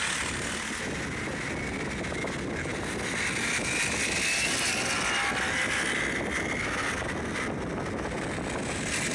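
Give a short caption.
Steady rumble of engine and tyre noise heard from inside a moving car in traffic.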